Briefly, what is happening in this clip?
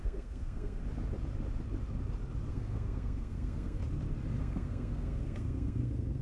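Husqvarna Nuda 900's parallel-twin engine heard from the rider's seat, its pitch rising and falling repeatedly as the bike speeds up and slows between bends. A heavy low rumble of wind over the microphone runs underneath.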